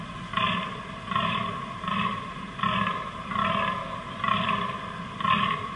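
Fallow deer buck groaning, its rutting call: a steady run of about seven groans, a little more than one a second.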